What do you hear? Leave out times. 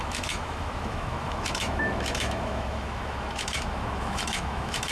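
Single-lens reflex camera shutter firing again and again at uneven intervals, each shot a sharp double click.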